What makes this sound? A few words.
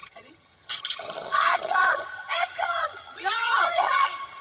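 children screaming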